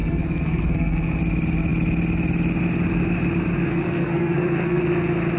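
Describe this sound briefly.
Harley-Davidson V-Rod's V-twin engine running steadily at road speed while the motorcycle is ridden.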